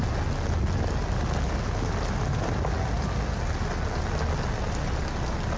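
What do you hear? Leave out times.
Heavy rain pouring steadily on a city street, with a constant low rumble underneath.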